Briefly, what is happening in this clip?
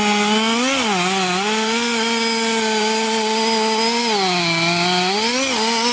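Chainsaw running at high revs while cutting into a large tree trunk. The engine pitch sags and recovers again and again as the chain bites into the wood.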